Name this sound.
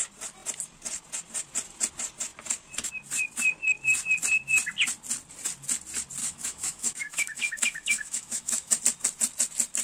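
knife chopping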